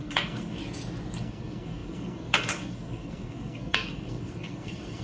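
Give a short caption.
Eating sounds: short wet mouth smacks and a quick slurp of spicy noodles off a fork.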